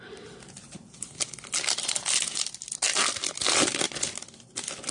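Foil wrapper of a Topps trading card pack crinkling and tearing as it is opened by hand, a run of quick crackles loudest about one and a half to three and a half seconds in.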